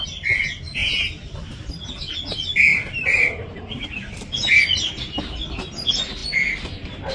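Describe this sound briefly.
Wild birds chirping outdoors.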